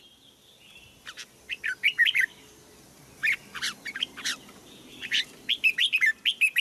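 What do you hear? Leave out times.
Red-whiskered bulbul singing.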